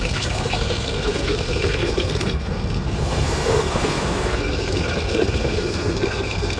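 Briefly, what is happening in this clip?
A stream of urine splashing into a toilet bowl, a person urinating standing up through a funnel.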